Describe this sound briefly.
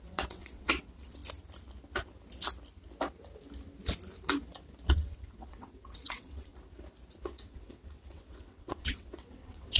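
Close-miked eating sounds: flat noodles being slurped and chewed and spicy chicken feet being bitten and chewed, in irregular wet clicks and crunches, with a few louder slurps or bites scattered through.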